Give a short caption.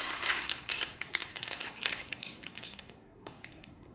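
Packaging being handled and opened.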